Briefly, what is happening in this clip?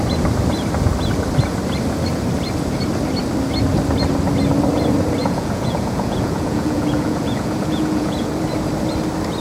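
Outdoor lakeside ambience.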